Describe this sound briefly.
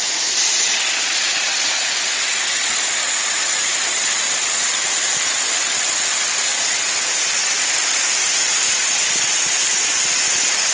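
Water jet spraying onto ore tumbling in a rotating trommel screen during wet screening.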